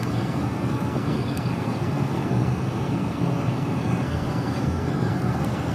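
Steady low background rumble, like distant traffic, with a single sharp click just after the start.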